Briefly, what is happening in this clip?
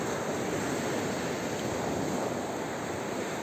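Small surf breaking and washing up a sandy beach.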